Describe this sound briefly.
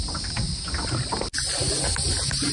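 Outdoor river ambience heard from a small boat: a steady high insect drone over a low wind rumble on the microphone.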